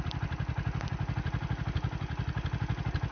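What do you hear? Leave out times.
A vehicle engine idling steadily, a low, even running sound with no change in speed.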